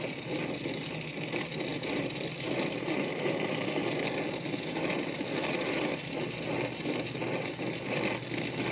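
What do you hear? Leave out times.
Brazing torch flame hissing steadily on the copper joint of a filter drier wrapped in a wet heat-barrier rag, reheating a joint that the wet rag keeps cooling down, with a steady low machine hum underneath.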